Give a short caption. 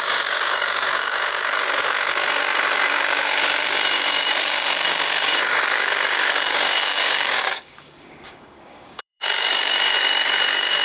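EGO 56-volt cordless hedge trimmer running steadily, its reciprocating blades cutting through a leafy hedge.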